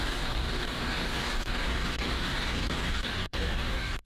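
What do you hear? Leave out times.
A small engine running steadily under a rumbling hiss.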